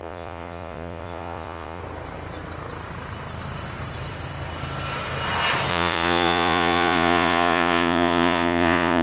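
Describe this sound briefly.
Twin Pratt & Whitney Canada PW545B turbofans of a Cessna Citation XLS business jet at takeoff power. A steady jet rumble builds slowly during the takeoff roll.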